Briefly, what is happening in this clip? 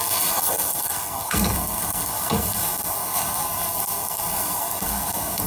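Parsley and wholemeal-flour roti paratha sizzling steadily on a hot flat griddle pan.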